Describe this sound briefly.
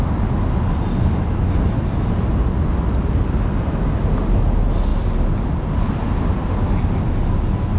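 Steady city street traffic noise, mostly a low rumble, with no distinct single event standing out.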